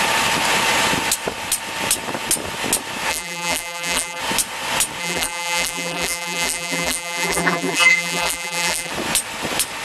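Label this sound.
hammer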